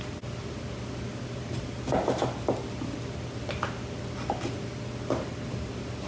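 Knife cutting raw peeled potatoes in half on a wooden cutting board: a few faint, scattered knocks of the blade against the board.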